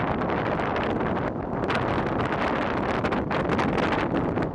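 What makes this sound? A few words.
wind noise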